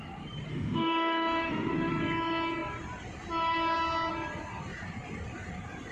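Train horn of an unseen Indian Railways locomotive, blown twice: a long blast of nearly two seconds, then a shorter one about a second, over a low rumble.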